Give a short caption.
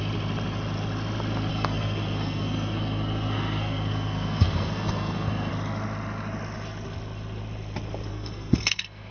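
Outboard motor running steadily at trolling speed, an even low drone. A few sharp knocks from gear being handled in the boat come through over it.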